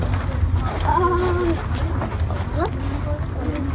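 Scattered voices of a group of children, short remarks and a "what?", over a steady low rumble.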